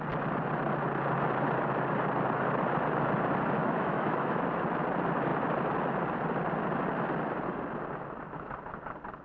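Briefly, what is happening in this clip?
Single-engine aircraft's engine and propeller running loud and steady close by.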